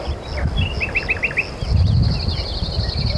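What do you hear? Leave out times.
Songbirds singing: quick runs of short sweeping chirps.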